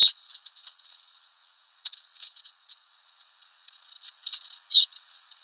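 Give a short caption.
Irregular sharp taps and clicks of tree sparrows and a great tit pecking at seed on a feeder tray, some much louder than others.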